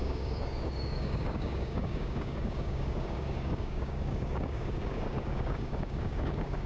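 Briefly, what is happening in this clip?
Semi truck's diesel engine running on the road, heard from inside the cab: a steady low drone with road noise.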